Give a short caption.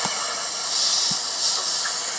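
Two small clicks as a voice recorder is switched on.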